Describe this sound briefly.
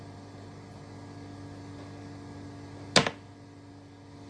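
Steady electrical mains hum from the bench power-supply setup.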